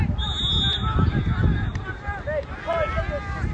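Men's voices talking and calling out across an open playing field, over a low rumble of wind on the microphone.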